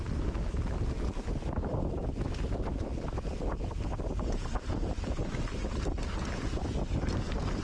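Wind buffeting the microphone of a mountain bike's camera as it rides fast down a dirt trail, with a steady low rumble from the tyres on the ground and quick, irregular rattles and knocks from the bike.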